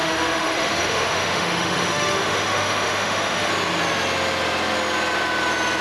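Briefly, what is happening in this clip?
Engine of the machine lowering the precast concrete septic tank on chains, running steadily.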